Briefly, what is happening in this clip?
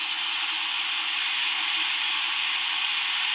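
Hot-air gun blowing steadily at full airflow, a constant hiss with a faint low hum under it, heating a circuit board from below to melt out the solder of a damaged HDMI port.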